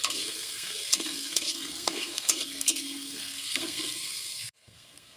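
Sliced onions sizzling as they fry in hot oil in a metal kadai, with a metal spatula scraping and clicking against the pan as they are stirred. About three-quarters of the way through the sound drops abruptly to a much fainter level.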